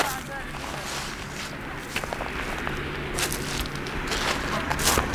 Nablus dump, walking through plastic material
project trans4m orchestra
אזור יהודה והשומרון, 1 August 2010